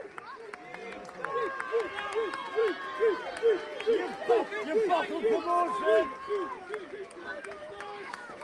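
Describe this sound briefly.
Football fans at the pitchside shouting and calling out to players as they pass, many voices overlapping.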